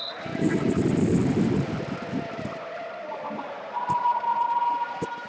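Indoor volleyball match: a short, high whistle blast right at the start, then a loud burst of shouting for about two seconds. In the second half a steady tone is held for about two seconds, and two sharp smacks fall within it.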